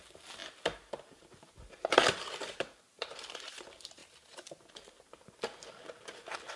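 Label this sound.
plastic wrap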